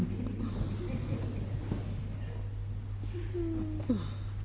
bonn, frongasse, theaterimballsaal, bühnenmusik killer loop - bonn, frongasse, theaterimballsaal, puls und lachen
soundmap nrw - social ambiences - sound in public spaces - in & outdoor nearfield recordings